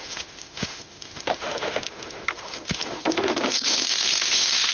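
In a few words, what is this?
pouring water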